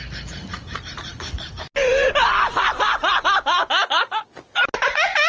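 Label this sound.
dog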